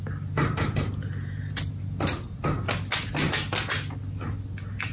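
A perfume bottle and paper test strip being handled: a run of sharp, irregular clicks and taps, bunched most thickly in the middle.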